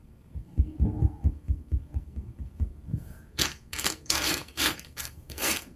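Small plastic building bricks clicking and clattering as a hand rummages through a loose pile of them: light taps at first, then a busier rattle of pieces from about three and a half seconds in.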